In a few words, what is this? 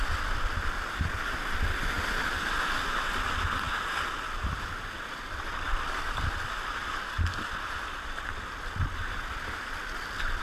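rapids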